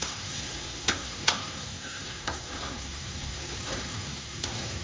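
Wild hog coppa steaks sizzling on a gas grill's grate as they are flipped with metal tongs, with about six sharp clicks of the tongs against the grate and meat.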